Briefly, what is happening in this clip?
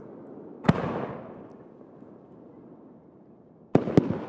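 Aerial firework shells bursting one after another: about a dozen sharp bangs, some in quick pairs, each trailing off in a long rolling echo.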